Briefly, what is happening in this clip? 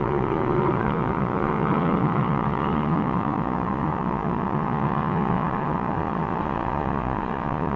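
Steady highway traffic: cars and trucks passing at speed, tyres and engines blending into a continuous noise.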